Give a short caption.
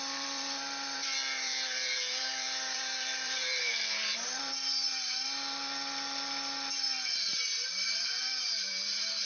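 Electric woodworking planer running as a log is pushed across its cutter, the motor's hum sagging in pitch under the load of the cut over a steady cutting hiss.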